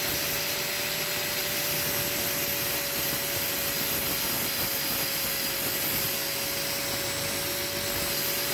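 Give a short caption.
Angle grinder with a flap disc grinding rust and scale off a steel axe head.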